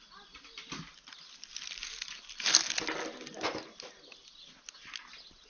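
A farm animal calling briefly about three seconds in, over scattered faint clicks and scrapes.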